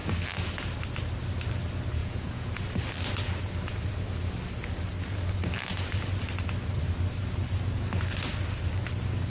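A cricket chirping at an even pace, about three short high chirps a second, over a steady low hum. A few brief rustling bursts and clicks come and go.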